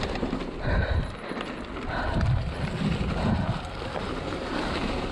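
Mountain bike rolling downhill on a leaf-covered forest trail: tyres crunching over leaves and rough ground, with irregular knocks and rattles from the bike over bumps.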